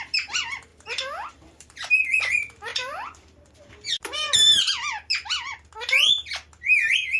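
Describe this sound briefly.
Indian ringneck parakeets squawking.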